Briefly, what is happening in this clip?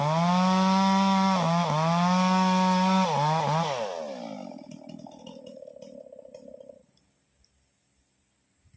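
Two-stroke chainsaw running at high revs, its pitch sagging and recovering again and again as the chain bites into wood.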